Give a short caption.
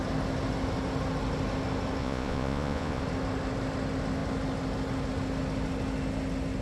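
A parked 2021 Audi RS 6 Avant running at idle: a steady hum with a hiss of air.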